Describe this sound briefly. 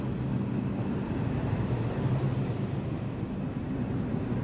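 New York City Subway 4 train of R142-family cars rolling into the station and slowing to a stop, with a steady low rumble and hum.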